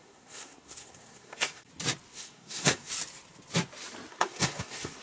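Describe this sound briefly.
Snow being shovelled and trodden.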